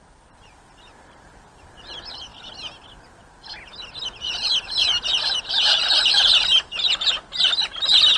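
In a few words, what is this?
bird flock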